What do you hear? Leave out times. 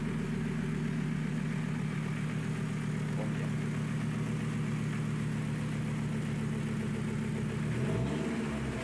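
Volvo T5 turbocharged five-cylinder engine's first start on a newly installed MaxxECU.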